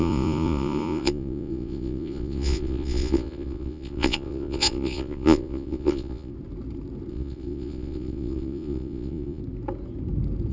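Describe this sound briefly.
Bicycle riding on an asphalt road: steady wind noise on the microphone and tyre rumble, opening with a brief buzzing hiss.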